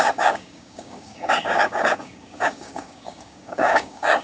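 Pen scratching on paper as a word is handwritten, faint, in short strokes with brief pauses between them.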